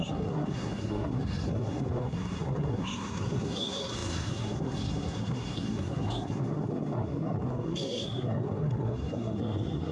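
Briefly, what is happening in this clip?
Riding a motorcycle in town traffic: a steady rush of engine and wind noise, with several short vehicle horn toots.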